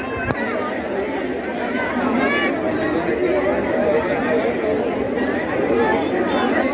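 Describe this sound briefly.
Crowd chatter: many people talking at once, with overlapping voices.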